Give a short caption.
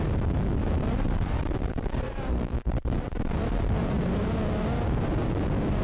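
Racing quadcopter's brushless motors and propellers running hard, a distorted buzz whose pitch rises and falls with the throttle, mixed with wind rush.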